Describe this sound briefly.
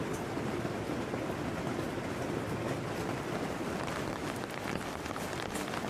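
Steady rain falling, with many single raindrops ticking close by.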